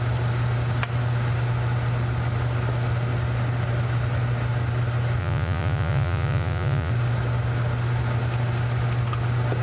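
Flow hood's blower fan running with a steady low hum, with a light click about a second in.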